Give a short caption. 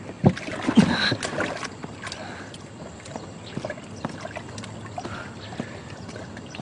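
Water sloshing and splashing in a pair of wooden buckets carried at speed, with scattered sharp knocks.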